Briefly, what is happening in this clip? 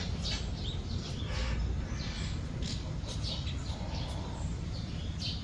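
Small birds chirping: many short, high chirps scattered throughout, over a steady low rumble.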